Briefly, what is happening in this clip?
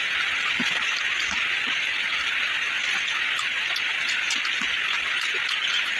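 Corn on the cob being eaten.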